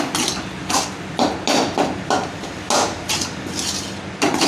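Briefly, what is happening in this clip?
Steel spoon scraping and knocking against a metal kadai while tempered rice is stirred and tossed, in quick irregular strokes.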